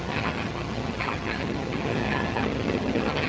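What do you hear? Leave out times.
Steady running noise of a moving train, heard from inside a railway mail car.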